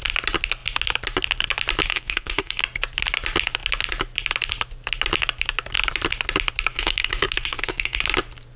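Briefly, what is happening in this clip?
Fast continuous typing on an Iqunix EZ63 keyboard with Gateron Jade Pro magnetic Hall-effect switches, PBT Cherry-profile keycaps and an aluminium case: a dense run of keystroke clacks, broken by a few short pauses.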